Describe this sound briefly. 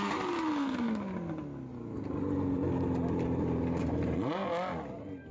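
Motorcycle engine revved hard while standing still.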